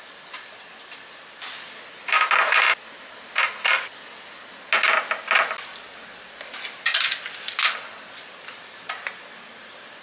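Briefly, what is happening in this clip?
Kitchen food-prep handling: bread slices and utensils clicking and clattering against a wire air-fryer basket, with crinkling baking paper and a spoon scattering shredded cheese.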